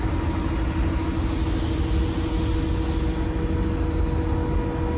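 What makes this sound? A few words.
boom lift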